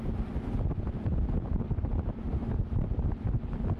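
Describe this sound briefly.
Passenger ferry's engines running with a loud, steady droning hum, heard inside the cabin.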